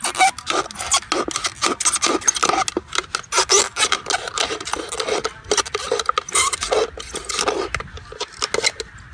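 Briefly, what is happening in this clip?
A knife sawing and scraping through a plastic bottle in quick, irregular strokes.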